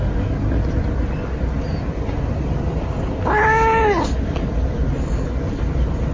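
An orange tabby cat gives a single short meow about halfway through, rising then falling in pitch.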